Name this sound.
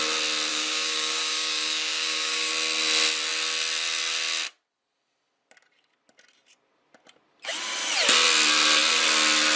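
drill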